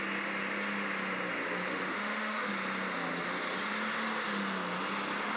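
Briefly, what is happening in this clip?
International 3688 Pro Stock pulling tractor's turbocharged diesel engine running loud and steady at full throttle as it drags the weight sled down the track, its pitch wavering slightly under load.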